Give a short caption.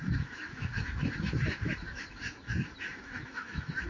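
A large flock of domestic ducks quacking together in a dense, unbroken chatter of overlapping calls.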